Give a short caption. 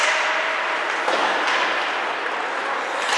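Ice hockey play: skate blades scraping the ice in hissing swishes, with a few sharp knocks of sticks and puck.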